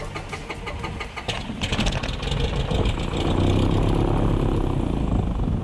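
Cessna 177RG Cardinal's fuel-injected four-cylinder Lycoming engine being started. The starter turns the propeller over in even strokes for about two seconds, then the engine catches and runs up loud before easing back near the end.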